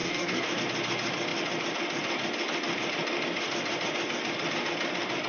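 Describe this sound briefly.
Metal lathe running with the chuck spinning and a cutting tool turning a gear blank: a steady, even mechanical running noise with a constant hum.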